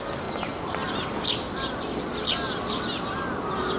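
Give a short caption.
Birds calling.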